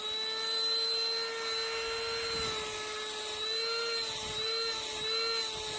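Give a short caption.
Kadonio KC-VC96 cordless handheld vacuum cleaner running.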